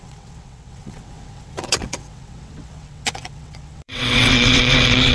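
A low, quiet in-car rumble with a few brief clicks, then an abrupt cut about four seconds in to a loud, steady rush of wind and engine drone from a motorcycle at freeway speed.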